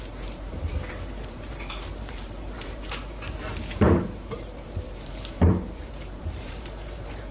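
A hand kneading soft yeast dough in a glass mixing bowl: small scattered taps and pats, with two sharp, louder knocks, about four seconds in and again a second and a half later.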